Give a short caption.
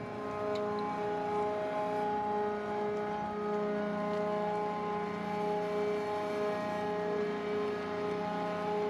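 Grab dredger's crane machinery running steadily while the grab bucket is held aloft, a constant drone with a fixed-pitch whine over it.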